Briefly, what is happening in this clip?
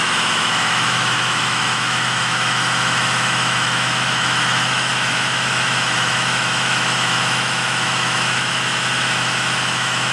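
Ford 6.0 Power Stroke V8 turbo-diesel running steadily with a high-pitched whine, cold, with its number 5 cylinder running weak.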